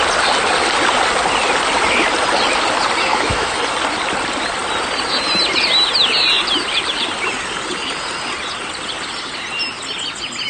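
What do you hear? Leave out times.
Steady running, splashing water with birds chirping now and then.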